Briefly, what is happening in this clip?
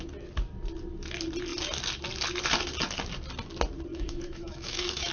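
Foil wrappers of football trading-card packs crinkling and tearing as the packs are ripped open, in irregular clusters of crackle with the cards handled between.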